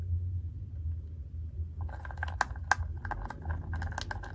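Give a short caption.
Dwarf hamster crunching dry compound food pellets.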